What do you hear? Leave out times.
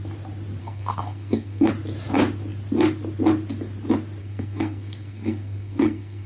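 Close-up mouth sounds of biting, sucking and chewing a block of white edible clay coated in wet red clay.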